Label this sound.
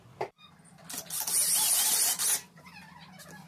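electric drill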